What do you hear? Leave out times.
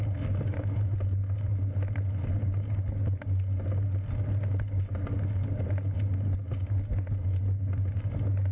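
Loud, steady low rumble of a bicycle rolling over concrete, with wind, picked up as vibration through a seat-post-mounted GoPro Hero 2.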